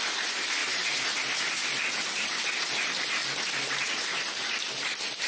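People applauding: steady clapping from a group of hands.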